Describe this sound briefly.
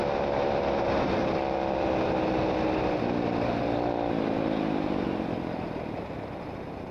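2017 SSR SR125 pit bike's single-cylinder four-stroke 125cc engine running at high, steady revs under throttle, with a constant pitch.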